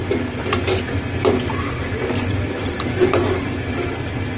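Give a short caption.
A spatula stirring curry in an aluminium cooking pot, knocking against the pot's side now and then.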